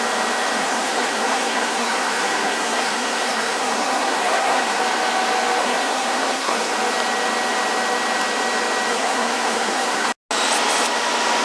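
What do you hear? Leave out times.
Hand-held gas torch burning with a steady hissing rush, broken by a few sharp clicks.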